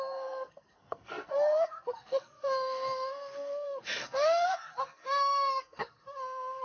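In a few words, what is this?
laughter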